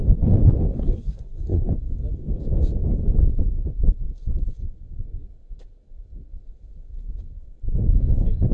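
Wind buffeting the action camera's microphone as a loud, gusty low rumble. It dies down about halfway through, then picks up again suddenly a couple of seconds before the end.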